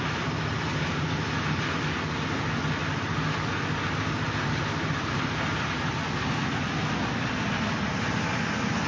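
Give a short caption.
Engine of a concrete mixing machine with a hoist running steadily under load while it mixes and lifts concrete.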